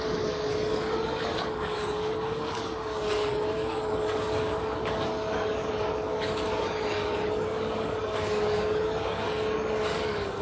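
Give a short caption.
Concrete mixer truck with a conveyor running steadily during the pour, a constant two-note whine over the engine noise.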